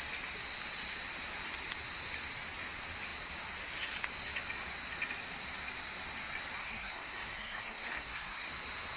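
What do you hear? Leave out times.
Chorus of night insects in tropical forest: a steady high-pitched trilling and buzzing from many insects at once, some of it pulsing quickly.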